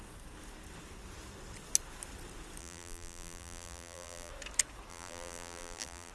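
Outleap Hercules fat bike rolling over packed snow: a steady low rumble, with three sharp clicks along the way.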